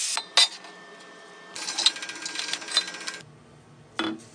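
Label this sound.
angle grinder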